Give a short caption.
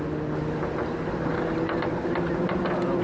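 Boat's outboard motor running steadily at low speed, holding the boat against the river current.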